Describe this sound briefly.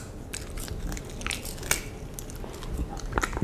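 A Samoyed biting and chewing slices of pumpkin close to the microphone: irregular crunches and mouth clicks.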